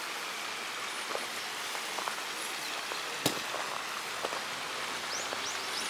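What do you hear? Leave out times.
Steady splashing hiss of water from a pond's spray fountain aerator, with a few short sharp clicks.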